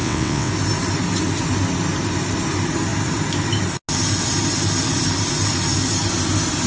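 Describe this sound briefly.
A low steady hum.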